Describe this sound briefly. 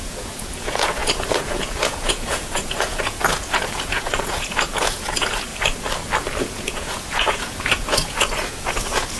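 Close-miked chewing and biting as a person eats jajangmyeon made with chewy glass noodles in black bean sauce, with many small wet clicks and crunches.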